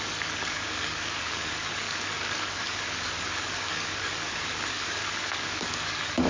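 Spareribs and vegetables sizzling steadily in a frying pan, an even hiss. Two light clicks and then one sharp knock come about a second before the end, the knock the loudest sound.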